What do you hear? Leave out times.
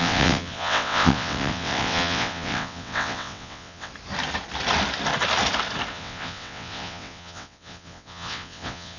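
Firework stars rattling and scraping as they are scooped by hand from a basin and packed into a paper shell hemisphere, with paper rustling. The handling is uneven.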